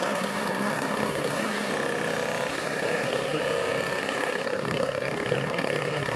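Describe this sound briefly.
A group of vintage two-stroke mopeds riding off together, several small engines running at once with wavering, shifting revs as they pull away.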